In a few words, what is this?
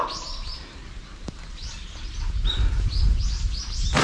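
dog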